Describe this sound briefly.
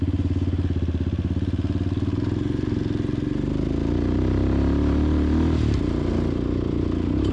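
A vehicle's engine running steadily while it is driven over a rough, bumpy road, with scattered knocks and rattles from the bumps.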